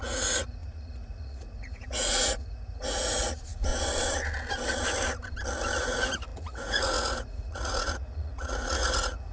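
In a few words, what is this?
barn owl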